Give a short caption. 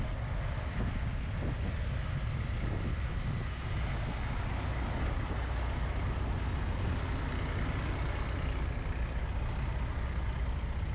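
Steady vehicle road noise with a heavy, constant low rumble.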